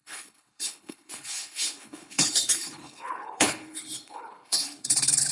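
Stainless steel saucepan and mesh strainer clinking and knocking against each other and the hob as they are handled and set down: sharp clanks at about two and a half, three and a half and four and a half seconds in, then a quick metallic rattle near the end.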